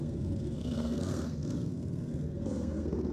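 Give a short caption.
Motorcycle engines running steadily, a dense low sound with no break.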